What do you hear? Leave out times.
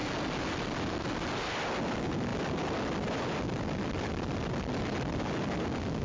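Loud freefall wind rushing over the microphone, surging and easing.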